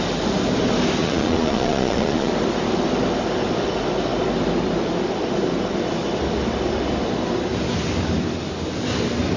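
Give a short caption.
Coal-fired steam locomotive standing at a station platform, giving off a loud, steady rush of steam and machinery noise.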